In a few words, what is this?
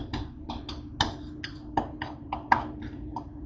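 fork and bowl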